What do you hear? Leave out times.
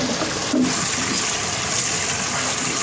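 Steady trickle of running water from a small waterfall.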